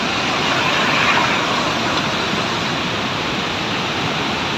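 Fast-flowing Indus River water rushing out below Taunsa Barrage: a steady roar of turbulent water that swells slightly about a second in.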